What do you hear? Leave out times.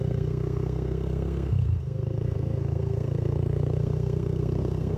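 Motorcycle engine running steadily while riding along a road.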